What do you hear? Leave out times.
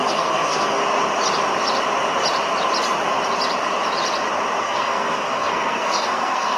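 BB 67400 diesel locomotive and its train running.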